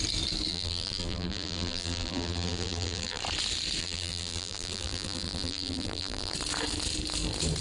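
Glass marbles rolling across a polished stone floor, a steady rolling hiss with many sharp clicks as they knock into one another. The clicks come thicker from about three seconds in.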